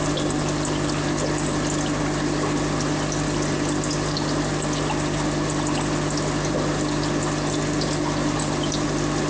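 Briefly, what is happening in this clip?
Aquarium water circulating: a steady trickle with many small drips and bubble pops over a constant low hum.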